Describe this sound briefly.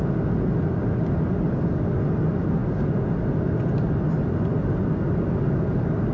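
Steady cabin roar of a Boeing 737-800 in flight, the hum of its CFM56 turbofan engines and the rush of air past the fuselage heard from inside the passenger cabin. A deep, even noise that holds at the same level throughout.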